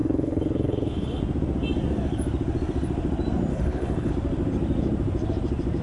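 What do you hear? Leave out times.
Motorcycle engine idling steadily close by, with an even, rapid low pulsing.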